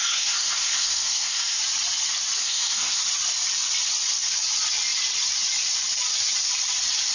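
Skewered marinated mutton pieces frying in shallow oil in a hot pan: a steady sizzle.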